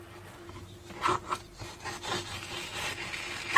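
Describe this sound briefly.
Chef's knife scraping against a plastic cutting board while cutting the skin off a salmon fillet.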